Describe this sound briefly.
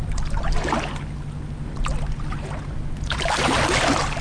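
Water sloshing around a hand-held blue catfish as it is eased back into the water.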